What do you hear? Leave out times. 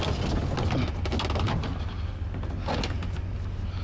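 A metal appliance being pushed and slid into a pickup truck bed: a run of scrapes and knocks, metal dragging and bumping on the bed and rails.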